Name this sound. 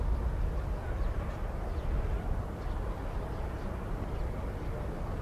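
jet engine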